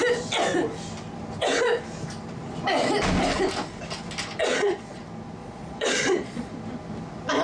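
A person coughing hard and repeatedly, about six separate coughs or short coughing bouts roughly a second apart.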